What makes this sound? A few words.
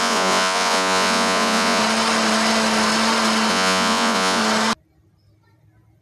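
blender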